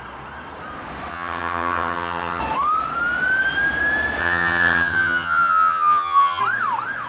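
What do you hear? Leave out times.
Emergency vehicle sirens passing in traffic.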